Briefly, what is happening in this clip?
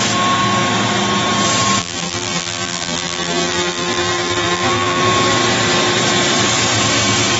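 Belt floor sander running steadily with a Norton Red Heat 100-grit ceramic belt sanding a hardwood floor. A higher sanding hiss comes and goes several times over the steady motor hum.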